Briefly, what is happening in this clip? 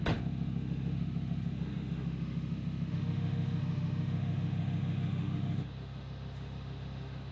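Lamborghini Huracán's V10 engine idling, steady and loud.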